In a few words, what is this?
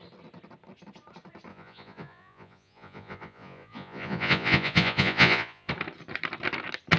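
car door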